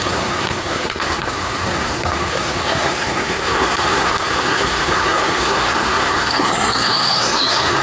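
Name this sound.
stream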